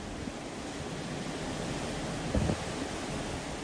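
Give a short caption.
Steady rush of wind and sea water churning along the hull of a moving ferry, with wind buffeting the microphone. Several brief thumps are scattered through it.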